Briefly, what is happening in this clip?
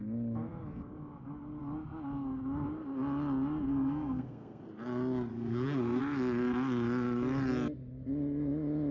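Off-road race cars, among them a VW Baja Bug, running past one after another, engines revving with a pitch that wavers up and down over rough ground. The engine sound changes abruptly a few times as one car gives way to the next.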